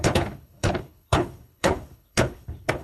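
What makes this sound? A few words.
hammer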